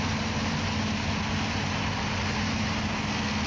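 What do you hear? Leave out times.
New Holland CX8080 combine harvester running steadily: a heavy engine drone with a broad, even machinery noise over it.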